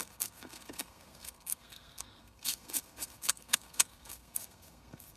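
A knife blade scraping the scales off a small crappie in quick, irregular strokes that sound like sharp scratchy clicks. The strokes come most thickly a little past the middle.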